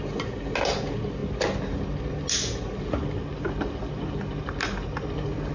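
Sharp plastic clicks from a white plastic Essentials electric kettle as its lid is locked shut and the kettle is handled: a handful of separate clicks, the loudest about two seconds in.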